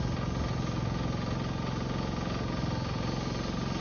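Small engine running steadily at a constant speed, with an even low hum and no change in pitch.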